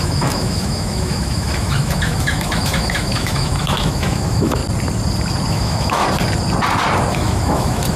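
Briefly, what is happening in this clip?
Cat crunching dry kibble from a metal tray in short irregular crunches.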